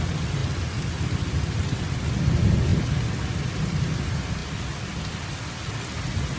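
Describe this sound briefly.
Thunderstorm: steady rain hissing.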